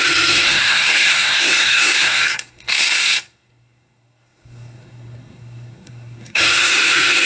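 Power drill with its clutch set, driving small screws into a plastic diff housing: a run of about three seconds, a short burst, then another long run about six and a half seconds in. The motor's pitch sags and recovers several times as the screws load it.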